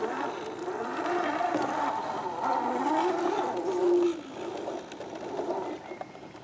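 Axial SCX10 II scale RC rock crawler's electric motor and drivetrain whining, the pitch rising and falling with the throttle as the truck crawls up over rocks. The whine eases a little after three and a half seconds in and picks up again near the end.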